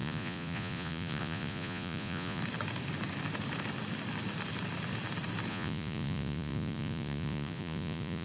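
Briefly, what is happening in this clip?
Heavy rain falling steadily on a tent, an even hiss.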